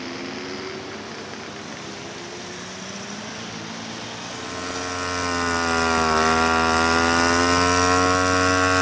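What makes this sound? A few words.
motorcycle engine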